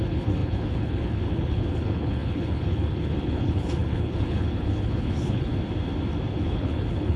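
Steady low rumble of an Airbus A320's jet engines and rushing airflow, heard from inside the passenger cabin during the climb after takeoff.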